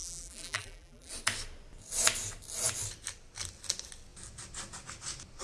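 Kitchen knife slicing green chilli and tomato on a wooden cutting board: irregular short cuts and taps, about one to two a second. A moment of running tap water at the very start.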